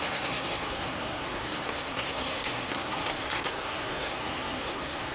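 Paintbrush bristles rubbing acrylic paint onto paper in quick, short scratchy strokes, in two runs that stop a little after three seconds in. A faint steady hum lies underneath.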